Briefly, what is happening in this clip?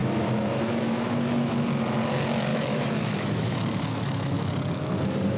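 A pack of classic-bodied dirt-track race cars running at racing speed, a continuous engine drone whose pitch swells and bends several times as cars pass.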